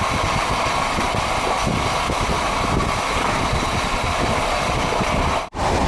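Express passenger train running at about 110 km/h, heard from inside the coach: a steady rumble and rattle of the wheels on the rails, with many small knocks. Near the end it cuts out abruptly for a moment, then comes back slightly louder.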